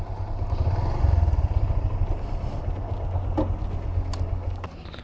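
Motorcycle engine running at low revs, a fast pulsing low rumble, easing off briefly near the end.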